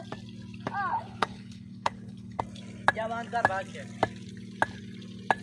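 Bricklayer's trowel tapping bricks as they are set on a wall: sharp clicks, roughly one every half second, over a steady low hum.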